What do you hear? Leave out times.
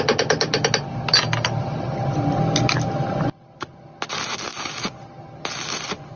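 Stick welding arc on a broken truck countershaft, crackling in short bursts that start and stop.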